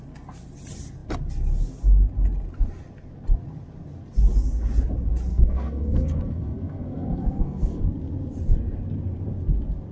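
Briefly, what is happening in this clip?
Ford Fairmont AU heard from inside the cabin while driving on a wet road.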